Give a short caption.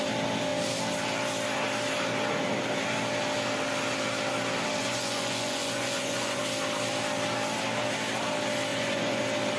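Pressure washer running, a steady motor-pump hum under the loud hiss of the water jet spraying an air-conditioner outdoor unit.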